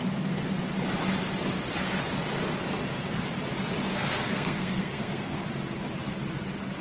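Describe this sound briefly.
Engine drone and tyre noise on a wet road heard from inside a moving vehicle's cab.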